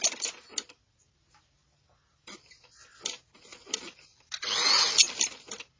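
Sewing machine stitching through cloth, its needle striking in a fast, even rhythm, then stopping about half a second in. After it stop come a few light clicks and a short rustle of the fabric being moved and smoothed under the presser foot.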